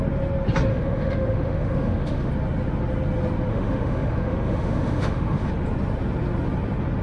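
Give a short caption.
Steady running rumble inside the cabin of a Tohoku Shinkansen bullet train, with a few sharp knocks.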